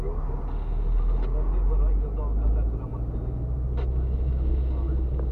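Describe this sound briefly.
Car driving, heard from inside the cabin: a continuous low engine and road rumble that swells and eases as the car moves along in traffic.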